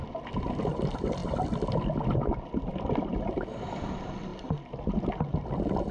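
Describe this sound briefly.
Scuba breathing heard underwater through a diving regulator.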